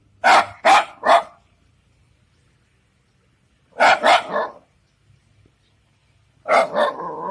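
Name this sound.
dog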